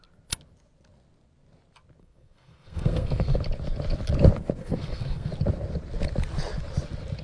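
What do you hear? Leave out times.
Light clicks and knocks of fishing tackle handled aboard a plastic kayak.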